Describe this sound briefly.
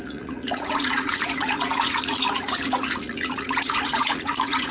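Fine metal nail tool scraping and picking along the edge and under a thickened big toenail, many small irregular scratches and ticks, over a steady low hum.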